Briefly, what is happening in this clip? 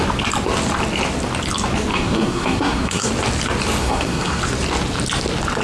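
Close-miked biting and chewing of crispy fried chicken coated in chilli sambal: a steady run of crunching and crackling mouth sounds.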